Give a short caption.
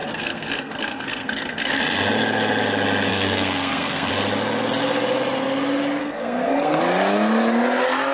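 Sports cars pulling away hard one after another, each engine climbing in pitch and dropping back at every quick upshift, again and again.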